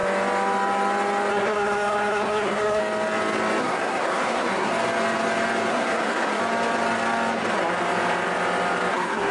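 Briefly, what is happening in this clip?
Mazda Miata race car's four-cylinder engine heard from inside the cockpit at racing speed, its pitch climbing and falling back several times as it pulls through the revs, over wind and road noise.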